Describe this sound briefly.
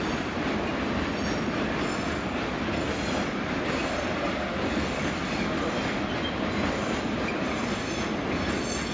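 Freight train of covered wagons rolling past, wheels clicking steadily over rail joints, with several brief high flange squeals.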